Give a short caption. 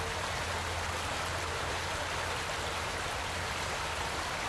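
Steady rushing of circulating aquarium water.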